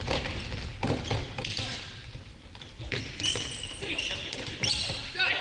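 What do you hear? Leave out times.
Futsal being played on a wooden gym floor.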